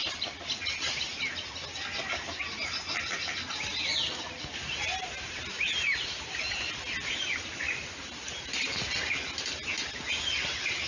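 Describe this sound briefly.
Birds chirping.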